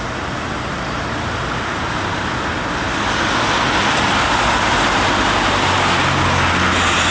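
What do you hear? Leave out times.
Road traffic on the street.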